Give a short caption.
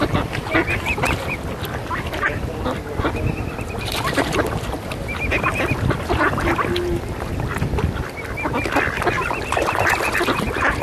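Mallard ducks quacking amid other waterbird calls: short calls repeat throughout.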